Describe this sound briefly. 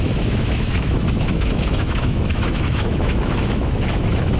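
Steady wind buffeting the camera microphone on a Nacra F15 catamaran under sail, with water rushing and hissing along the hulls.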